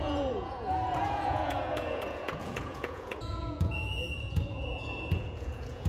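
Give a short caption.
Volleyball rallies in an echoing gymnasium: repeated sharp smacks and thuds of the ball off hands and the floor, sneakers squeaking on the gym floor, and players and spectators shouting between plays.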